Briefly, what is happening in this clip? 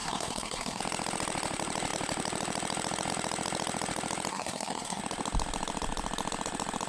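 Jerry Howell V-twin model petrol engine turned over by its electric starter in two short bursts.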